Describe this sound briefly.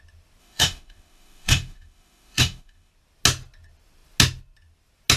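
Claw hammer tapping the metal end fitting of an air-rifle regulator assembly mounted on its air cylinder.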